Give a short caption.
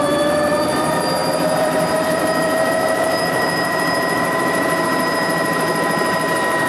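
Helicopter engine and rotor heard from inside the cabin, a loud steady drone with a high whine.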